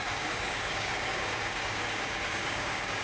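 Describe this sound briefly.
Sawmill machinery running steadily with an even engine-like hum.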